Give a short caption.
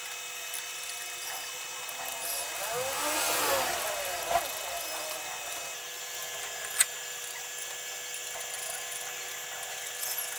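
Metal clinks and taps of wheel nuts and a cross-shaped lug wrench as a trike wheel is mounted and its nuts are tightened by hand.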